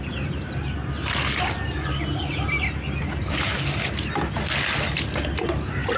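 Water poured onto potted plants and soil, splashing in about three spells with quieter gaps between.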